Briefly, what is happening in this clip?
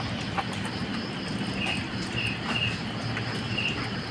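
Crickets chirping in repeated trains of short high pulses, over a low hum that comes and goes and a few faint scattered clicks.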